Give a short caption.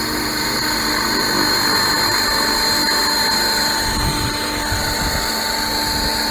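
T-Rex 600-size radio-controlled helicopter running on the ground with its main rotor turning.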